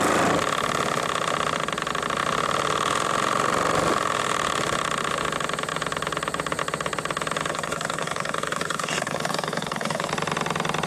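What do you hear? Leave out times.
A small 1930s-built model steam engine in a model steam launch, running steadily with a fast even beat over the hiss of its steam plant.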